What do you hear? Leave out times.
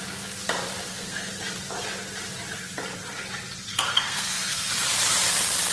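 Chopped chicken and garlic frying in oil in a wok, stirred with a metal spatula that scrapes the pan.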